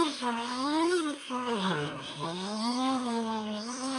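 A man's voice holding one long wordless vocal sound, an impressed exclamation, its pitch wavering up and down and dipping lowest about two seconds in.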